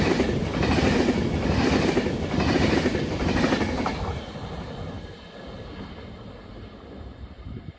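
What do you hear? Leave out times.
Trenitalia regional electric train passing through the station close by.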